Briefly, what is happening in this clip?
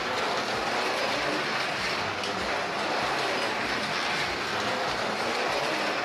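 Slot cars running on a plastic track: small electric motors whining and guide pickups rattling along the slots.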